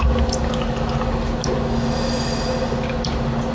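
About six scattered, sharp clicks from a computer mouse and keyboard, over a faint steady hum.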